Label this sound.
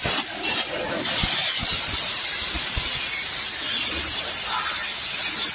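pressure washer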